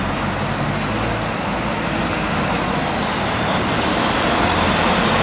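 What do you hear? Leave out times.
Diesel single-deck buses running close by with road traffic.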